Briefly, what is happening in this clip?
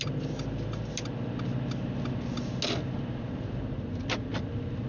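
Car cabin noise while driving.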